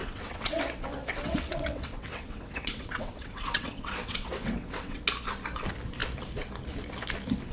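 Close-up eating sounds of khinkali dumplings: quiet chewing and biting with irregular wet mouth clicks and small crunches.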